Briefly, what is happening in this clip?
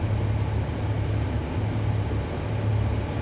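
Cummins ISL9 diesel engine of a 2011 NABI 40-SFW transit bus running steadily under way, a deep even drone heard from aboard the bus.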